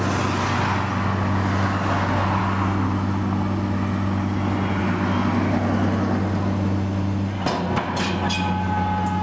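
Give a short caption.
Diesel engine of an excavator-mounted auger drill rig running steadily under hydraulic load.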